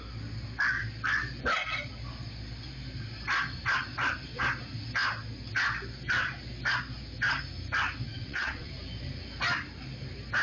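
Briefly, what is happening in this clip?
A dog barking in short, sharp barks: a few spaced ones.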